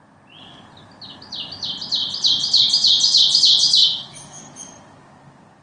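A songbird singing a run of quick, high repeated notes, about six a second, that grows steadily louder and then stops abruptly about four seconds in.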